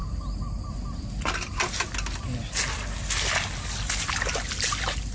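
Footsteps and rustling through wet grass and mud on a pond bank, irregular crackles and squelches starting about one and a half seconds in, over a low steady rumble.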